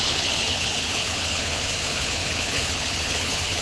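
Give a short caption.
Robinson R44 Raven helicopter in cruising flight, heard from inside the cabin: the rotors and piston engine make a steady loud drone under a rushing airflow hiss.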